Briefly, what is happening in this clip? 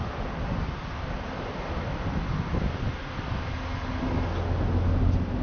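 Wind buffeting the microphone over outdoor street traffic noise.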